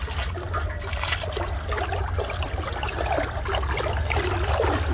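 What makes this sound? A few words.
water splashing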